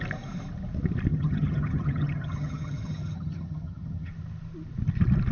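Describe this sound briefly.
Scuba regulator breathing heard underwater.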